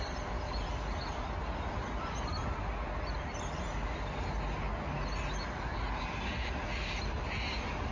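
Outdoor ambience with birds calling: a bird gives three calls in a row near the end, over a steady low rumble.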